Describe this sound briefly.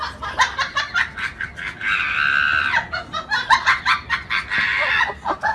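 People laughing hard in quick rhythmic bursts.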